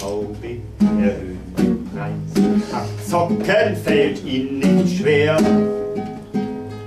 koeln, cafe storch - poor poetry
13.01.2009 0:20 i went here late at night starving, and it wasn't exactly exciting to listen to this performance. but this place serves foot until it closes, and it's way cool since it hasn't changed style in 100 years...